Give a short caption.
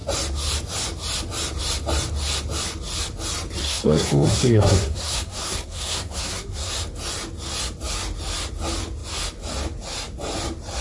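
Aluminium cylinder head of a Kawasaki FH721D V-twin being lapped by hand on wet sandpaper: steady, rhythmic back-and-forth rasping strokes of metal over grit as the badly warped gasket face is ground flat.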